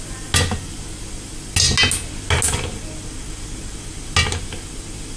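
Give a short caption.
Popcorn kernels popping in a covered steel pot with a glass lid.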